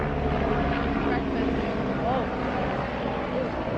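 Road traffic close by: a motor vehicle's engine running as it passes on the street, a steady low rumble, with faint voices behind it.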